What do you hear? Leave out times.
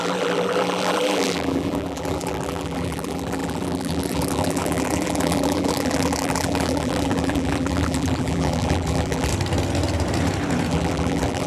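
Top Sportsman drag race car V8 engines.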